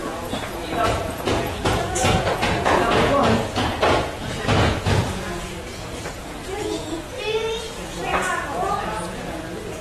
Soundscapes > Urban
Library point 002
Eindhoven public library, point 2 / / / 11:45 - 11:50. ...Wednesday November 12 2025!! Recorded with my ZOOM H5 Decibel: 39.4 - 48.9, quiet footsteps people occasionally scanning through the books and Frequent sounds: conversations between librarian and librarian or librarian to visitor, wheels of walking frames for old people